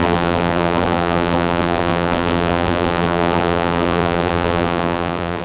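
Waterfall cascading over rocks: a steady rush of falling water that fades out near the end.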